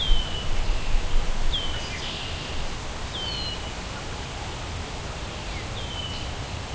spring bird songs and natural park noise recorded just outside of Philadelphia, PA, USA, in May 2020.